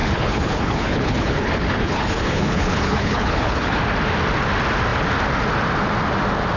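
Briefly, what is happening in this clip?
Loud, steady rush of wind buffeting a GoPro microphone during wingsuit flight.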